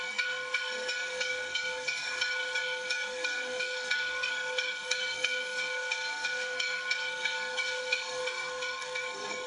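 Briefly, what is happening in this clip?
Steam locomotive blowing off steam: a loud, unbroken hiss carrying several steady whistling tones.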